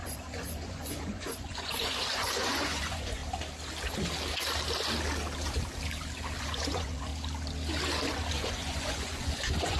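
Small waves lapping and sloshing among concrete tetrapods at the sea's edge, with a few sharp slaps of water, the loudest about halfway through and near the end, over a steady low hum.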